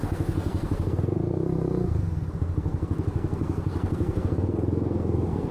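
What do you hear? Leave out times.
Suzuki GSX-S150's single-cylinder engine running through a SARP aftermarket exhaust with no dB killer fitted. The exhaust note is loud and fast-pulsing, and it changes with the throttle a couple of times while riding.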